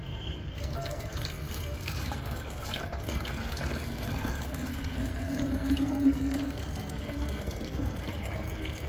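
Sample water trickling and splashing as it is poured in a thin stream from a plastic cup into the narrow neck of a plastic sample bottle. It starts about half a second in and runs on steadily.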